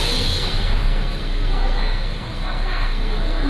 新營客運新營站, Xinying Dist. - In the lobby of the passenger station
At the passenger terminal, Traffic sound, Station broadcasting
Xinying District, Tainan City, Taiwan, 31 January, 15:27